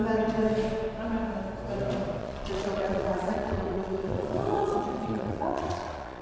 Brussels, Chaussée dAlsemberg, laboratory waiting room
Some inner field recordings as its still freezing outside :)
there is a nice reverb in this laboratory waiting room.
PCM-M10, internal microphones.